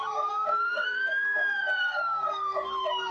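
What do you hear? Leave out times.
Several fire-engine sirens sounding together.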